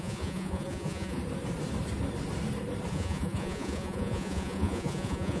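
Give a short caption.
Old Mirrlees five-cylinder air-blast-injection diesel engine running steadily.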